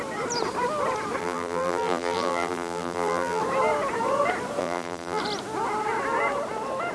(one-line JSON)
{"title": "Seabirds taking over the bay from ice: Kaberneeme, Estonia", "date": "2011-04-18 14:53:00", "description": "Winter gone from everywhere else, islets of ice still dominate the bay at this southern coast of the Bay of Finland. Birds are loudly taking over, however, on this sunny windless late April evening.", "latitude": "59.51", "longitude": "25.29", "altitude": "3", "timezone": "Europe/Tallinn"}